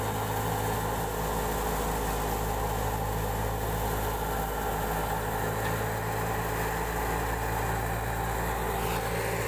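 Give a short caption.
Wheat thresher running steadily while wheat sheaves are fed into it: a constant low mechanical drone with a steady hum.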